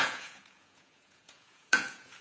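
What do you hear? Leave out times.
Salad servers knocking against a wooden salad bowl as lettuce is tossed.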